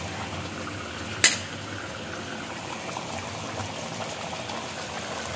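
Chicken white roast bubbling as it simmers in a yogurt and ghee sauce, its last water cooking off. About one and a half seconds in there is one sharp click.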